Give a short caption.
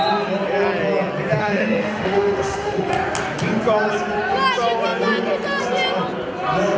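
Spectators and coaches shouting and talking over one another in a gymnasium during a wrestling bout.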